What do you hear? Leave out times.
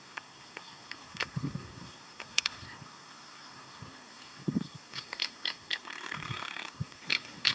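Southern crested caracaras calling: harsh, dry, rattling calls in several bouts, with many sharp clicks between them.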